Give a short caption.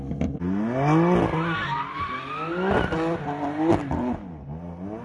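BMW M4 Competition's twin-turbo straight-six revving up and falling back again and again as the car drifts, with the rear tyres squealing in long held notes.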